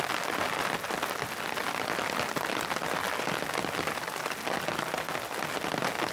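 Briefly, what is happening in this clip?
Steady rain falling, with many close individual drops ticking on a clear plastic umbrella held just above the recorder.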